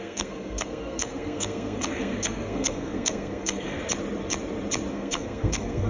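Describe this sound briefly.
Cold welding machine's torch pulsing on thin 0.8 mm stainless steel plate.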